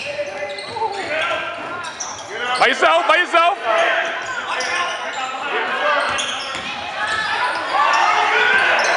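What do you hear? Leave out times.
Basketball game in a gym: a ball dribbling on the hardwood court under continuous indistinct shouting and talking from players and spectators, echoing in the hall.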